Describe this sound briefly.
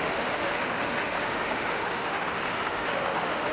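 Ringside audience applauding steadily.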